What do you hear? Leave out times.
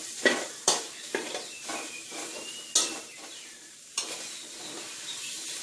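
Metal spatula scraping and clinking against a steel wok in irregular strokes as pork belly and red curry paste are stir-fried in oil, with a steady sizzle underneath; the heat is low.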